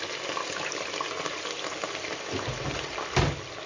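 Thick-cut potato fries deep-frying in hot oil in a stainless steel pot: a steady crackling sizzle of many small pops. A single loud knock comes about three and a half seconds in.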